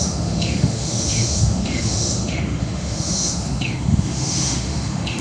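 Insects calling in a high, pulsing chorus that swells about once a second, with short falling chirps between the pulses, over a low rumble. There is a brief click near the end.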